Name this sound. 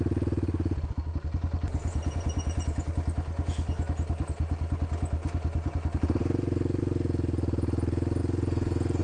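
ATV engine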